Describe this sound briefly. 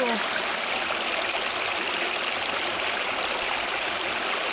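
Shallow stream running steadily over rocks, with a few short clicks and scrapes from a large freshwater mussel shell being worked open by hand.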